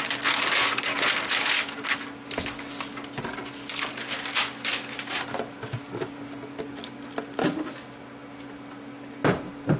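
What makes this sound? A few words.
plastic film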